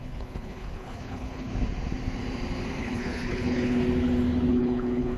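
CC 206 diesel-electric locomotive approaching with a passenger train, its engine drone and a few steady low tones growing louder, strongest over the last couple of seconds.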